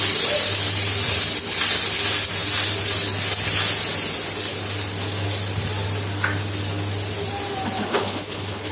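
Bread spread with a semolina (rava) mixture sizzling in a little oil on a hot non-stick tawa, semolina side down. The hiss is loudest early, as the slice is pressed flat, and slowly eases off, with a steady low hum underneath.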